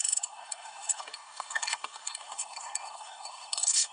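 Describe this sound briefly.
Power drill run in three short, loud bursts while a timber batten is fixed to the wall, with small clicks and taps of handling between the bursts.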